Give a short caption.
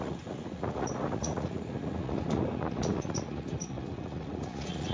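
Steady rushing wind and road noise from riding in a moving open-sided rickshaw, with scattered light clicks and rattles.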